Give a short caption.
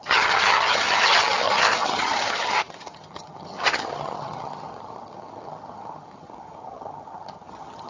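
Aerosol can of pond foam sealant hissing as expanding foam is sprayed onto rocks to set a stone platform, in three bursts.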